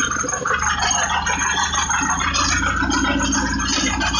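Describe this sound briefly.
Truck engine running with a low rumble that swells and eases as it drives slowly over a rutted dirt road, heard from inside the cab, with a few knocks and rattles from the cab as it bounces.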